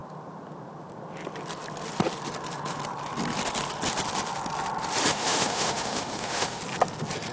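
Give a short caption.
Crackling, rustling handling noise from a hand pushing among rubber hoses and wiring-harness connectors, close to the microphone.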